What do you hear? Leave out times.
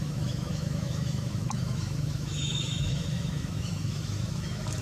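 Steady low engine hum, like motor vehicles running nearby.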